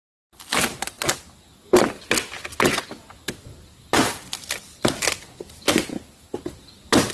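A hand tool knocking and prying rotted plywood squares out of a boat's fiberglass deck shell: about a dozen irregular sharp knocks and cracks of breaking wood, starting about half a second in.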